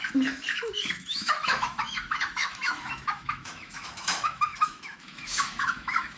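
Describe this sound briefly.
Young chickens squawking and flapping their wings as they are caught by hand and put into a wire crate.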